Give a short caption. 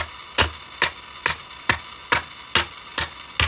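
Small axe chopping at the lower end of an upright wooden pole with short, light strokes.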